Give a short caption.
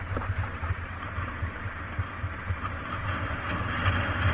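Motorcycle engine running steadily at low speed on a gravel road, heard from on the bike, with a few sharp knocks along the way.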